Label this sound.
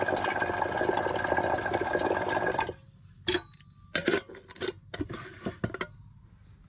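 water tap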